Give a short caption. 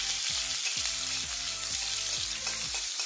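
Sliced onions hitting hot oil in a stainless steel kadai.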